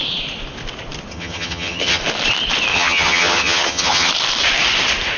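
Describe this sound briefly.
A few bird chirps.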